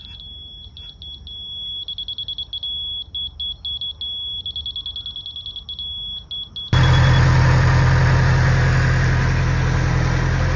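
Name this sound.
bulldozer engine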